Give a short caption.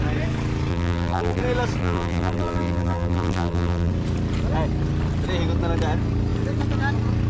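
Steady, unbroken drone of a boat engine running close by, with background chatter of people's voices over it.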